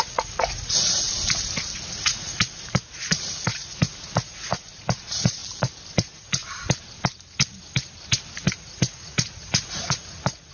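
Pestle pounding chili and salt in a mortar: steady, sharp knocks at about three a second, after a few lighter taps at the start.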